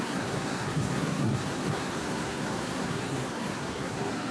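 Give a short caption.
Steady rain falling during a thunderstorm, an even hiss, with a few faint low rumbles.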